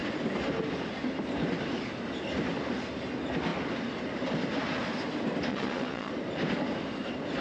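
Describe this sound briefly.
Intermodal freight train of stack cars and trailer flatcars rolling past close by: steel wheels running on the rails in a steady rumble.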